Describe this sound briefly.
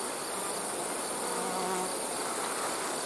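Summer insects: a steady high chirring of crickets or grasshoppers.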